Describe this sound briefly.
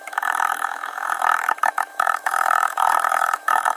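Turning gouge cutting into an ash platter blank spinning on a wood lathe.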